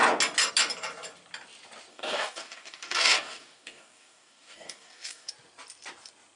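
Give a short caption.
Steel suspension parts and hand tools clinking and knocking as the front upper control arm is worked loose and taken off.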